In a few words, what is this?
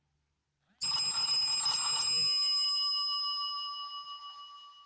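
metal ring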